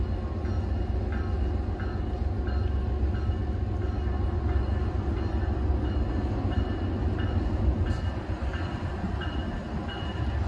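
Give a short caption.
Diesel-powered freight train approaching and passing.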